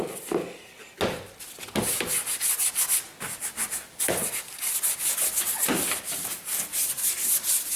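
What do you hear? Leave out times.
A bristle detailing brush scrubbing wet, soapy painted and plastic panels in quick back-and-forth strokes. The strokes come in runs with short pauses between them.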